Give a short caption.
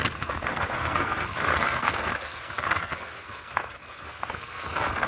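Wind rushing and buffeting over the microphone of a motorcycle at highway speed, a loud rush that keeps surging and easing, over a low road and engine rumble.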